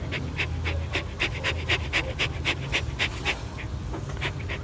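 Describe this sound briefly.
Young dog panting quickly and evenly with its mouth open while lying at rest, each breath a short huff.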